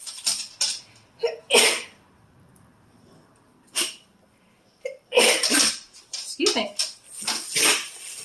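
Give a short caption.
Tissue paper and plastic packaging rustling and crinkling in short irregular bursts.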